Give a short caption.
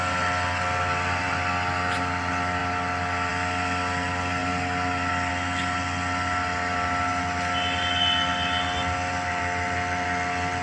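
Small engine of a backpack power sprayer running steadily, its carburetor freshly repaired, growing slightly fainter as the operator carries it away.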